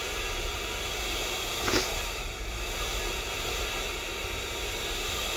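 AVC 12 V DC centrifugal blower fan running at high speed: a steady rush of air with a faint steady whine. A brief tap about one and a half seconds in.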